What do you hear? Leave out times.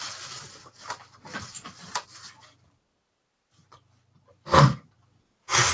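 Handheld rotary tool sanding a cork fishing float.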